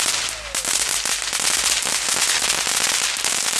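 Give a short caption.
Small Lesli ground fountain firework burning.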